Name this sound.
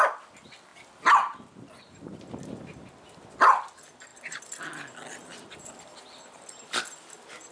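dog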